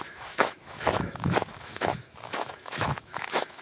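Footsteps on a snow-covered woodland trail, about two steps a second, each step a short crunch.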